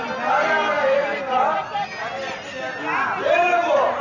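Speech: voices declaiming Telugu stage dialogue, with some chatter from the crowd.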